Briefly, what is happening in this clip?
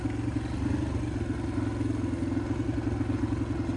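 Motorcycle engine running at low trail speed, a steady low note that swells and eases a little now and then with the throttle.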